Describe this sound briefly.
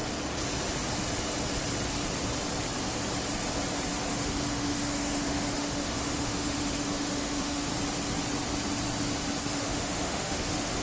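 Friction stir welding machine running steadily while its spinning tool travels along the seam of an aluminium liquid cold plate: an even machine noise with a constant low hum and a thin high whine.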